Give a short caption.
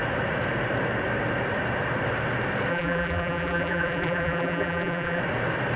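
Nuri third-stage 7-tonne-class liquid rocket engine firing steadily in an altitude-simulation test stand during a long-duration hot-fire test. It is a loud, even rushing noise with a low steady hum underneath, holding constant without any change.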